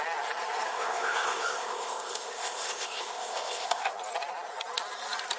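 Light clicks of a screwdriver working the plastic top panel of a washing machine, over a faint, wavering buzzing hum.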